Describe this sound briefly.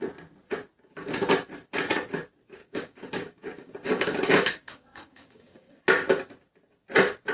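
A mixer grinder being opened up by hand: a busy run of clicks, taps and scrapes as its housing and fasteners are worked loose, coming in uneven spells with short pauses.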